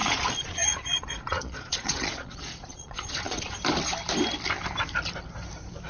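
Two dogs playing at close range: panting, snuffling and scuffling about in short, irregular noises.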